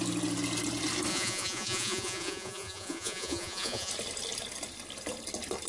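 Chicken stock poured from a pan through a stainless-steel mesh strainer into a pot, the liquid splashing. The stream thins and grows quieter as the pan empties.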